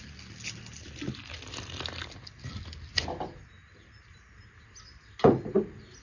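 Liquid poured from a jug into an enamel bowl of flour, splashing as a hand mixes it in to start a dough. A couple of sharp knocks about five and a half seconds in are the loudest sounds.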